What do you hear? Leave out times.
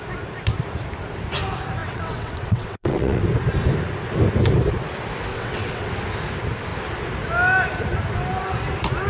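Football being struck at goal and met by goalkeepers' hands during goalkeeper drills.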